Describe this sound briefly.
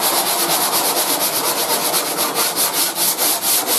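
Sandpaper on a small hand-held block rasping over cured body filler on a truck fender, in quick, rhythmic back-and-forth strokes with a few short breaks.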